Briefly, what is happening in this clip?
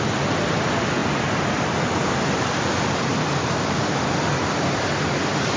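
The Rhine Falls in heavy flow, water pouring over the rocks in a steady, unbroken rushing noise.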